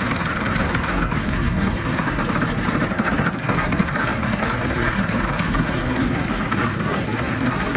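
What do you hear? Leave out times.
Skid steer loader's diesel engine cold-starting in winter.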